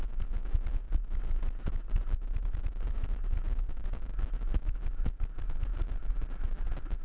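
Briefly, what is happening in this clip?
Mountain bike descending a rough dirt trail, heard from a camera on the rider: constant wind buffeting on the microphone with rapid clattering and knocks as the bike runs over bumps.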